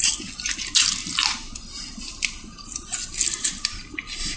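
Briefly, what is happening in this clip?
A person chewing and crunching food, a quick irregular run of short crackles and mouth sounds.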